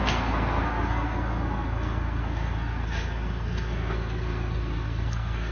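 Steady low background hum with a faint even hiss, and a couple of faint clicks.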